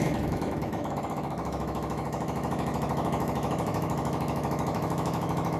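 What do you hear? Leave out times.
Daelim Citi 100's small single-cylinder four-stroke engine running at a steady, rattly idle.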